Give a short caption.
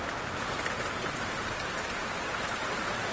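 Heavy rain falling steadily on a surface, an even rushing patter.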